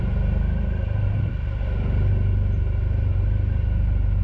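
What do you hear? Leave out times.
A small vehicle's motor running as it is ridden.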